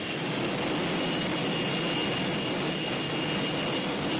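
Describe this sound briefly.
Westinghouse jet engine fitted to a school bus, running steadily: a loud rush with a high turbine whine that shifts a little in pitch now and then.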